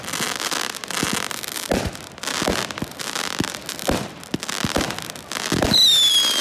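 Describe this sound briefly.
Fireworks display: a dense run of sharp bangs and crackles mixed with repeated whistling shells.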